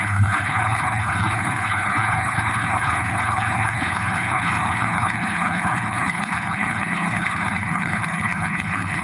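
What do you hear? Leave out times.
Electric motors and propellers of a small camera-carrying drone whining steadily in flight, their pitch drifting slightly up and down with throttle changes, over rushing air noise.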